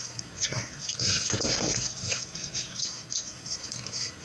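Irregular light clicks, taps and scrapes from glued wooden box parts being handled and lined up, with a metal bar clamp being set against the box near the end.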